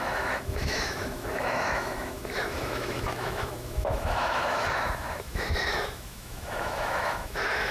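A woman breathing hard while doing dumbbell reverse lunges: a noisy breath every second or so, with a few soft low thuds.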